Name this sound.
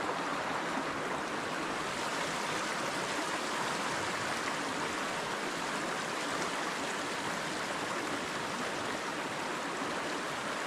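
river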